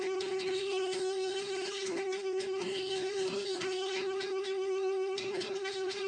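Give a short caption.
Jointer (surface planer) running with a steady whine while a wooden board is fed across its cutterhead.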